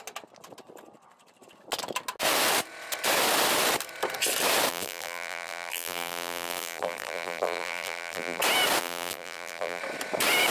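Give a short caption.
Large pneumatic impact wrench hammering in repeated short bursts as it runs down and tightens the wheel nuts on a truck wheel, with quieter gaps between bursts. Light metallic clicks come first, as nuts are threaded on by hand.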